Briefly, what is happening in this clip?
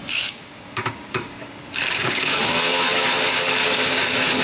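Power ratchet on a triple-square socket, blipped in a few short bursts.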